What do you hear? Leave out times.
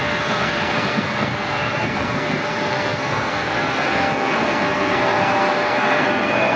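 Boeing 767-200 freighter's twin turbofan engines at takeoff power.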